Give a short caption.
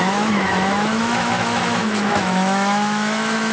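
Onboard, inside the cabin of an AE86 Trueno drift car: its Nissan SR20DET turbocharged four-cylinder is driven hard.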